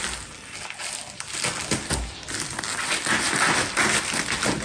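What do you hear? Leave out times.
Plastic packaging and bubble wrap crinkling and rustling as a parcel is cut open with scissors and unwrapped, with sharp snips and crackles throughout.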